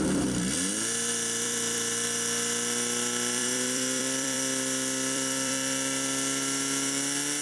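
A portable fire pump's engine revs up sharply about half a second in, then holds steady at high revs, driving water through the hoses to the jets at the targets.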